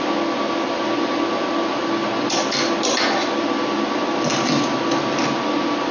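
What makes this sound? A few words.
parts handling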